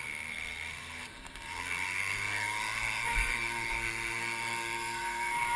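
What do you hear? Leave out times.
Honda CRF250X single-cylinder four-stroke dirt bike engine, heard from on the bike, revving up and down again and again as it accelerates and shifts along a dirt track.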